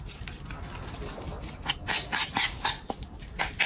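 Metal spoon scraping and clacking against a plate as it mashes and kneads raw minced fish into a paste for fish balls. It is faint at first, then a quick run of sharp scrapes, about three or four a second, begins about halfway in.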